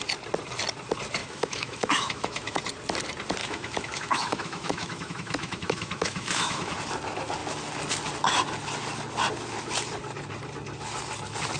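Small hand hoe with a wooden handle chopping into dry, clumpy soil: a rapid series of sharp knocks, about three a second, for the first half, then looser scraping and scattered knocks of dirt being pulled aside.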